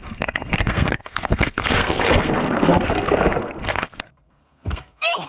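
Water splashing and rushing hard against a camera on a towed inflatable tube bouncing through a boat's wake, full of sharp slaps and spray. It cuts out suddenly about four seconds in.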